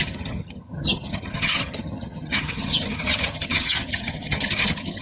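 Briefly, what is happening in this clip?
Handling noise: irregular scratchy rustling and light clicks as the recording phone is moved around the opened stereo.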